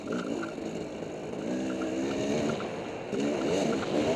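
Dirt bike engine running on a trail ride, its revs climbing and dropping several times as the throttle is worked, with a longer climb near the end.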